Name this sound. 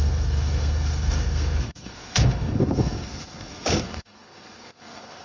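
vehicle door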